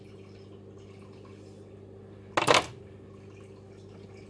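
Small-scale handling of pliers and wooden model-kit parts: faint ticks, then one short sharp clatter about two and a half seconds in, the loudest thing here, over a steady low hum.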